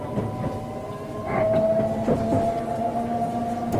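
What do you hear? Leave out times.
681-series electric express train accelerating from a standstill, heard inside the passenger car: the inverter-driven traction motors give several whines that rise slowly and evenly in pitch.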